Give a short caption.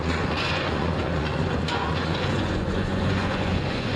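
A tracked hydraulic excavator with a grapple, its diesel engine running under load, demolishing a steel canopy: irregular clanks and crunches of steel beams and sheet metal.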